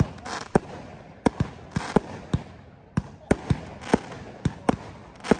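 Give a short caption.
Fireworks display: aerial shells bursting one after another at an irregular pace, a string of sharp bangs with crackling between them.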